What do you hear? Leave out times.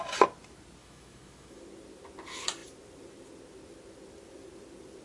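Wooden tableware being handled on a table.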